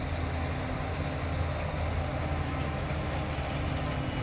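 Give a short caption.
Krone Big X 650 self-propelled forage harvester chopping maize, with a tractor and trailer running alongside it.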